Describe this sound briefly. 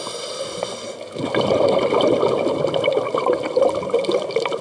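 A scuba diver breathing underwater through a regulator: a short hiss on each inhale.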